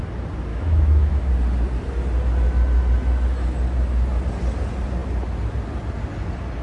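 Low outdoor rumble that swells about half a second in and eases off toward the end, with a faint, brief thin tone around two and a half seconds in.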